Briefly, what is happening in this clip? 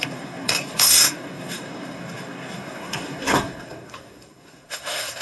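A metal fork clinking and scraping against a glass dish.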